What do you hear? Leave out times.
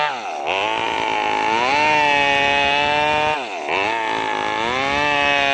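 Maestro mini chainsaw ripping lengthwise through a sengon log.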